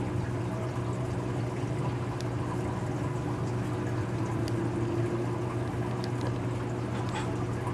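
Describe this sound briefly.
Saltwater reef aquarium running: a steady trickle and splash of circulating water over a low, steady hum.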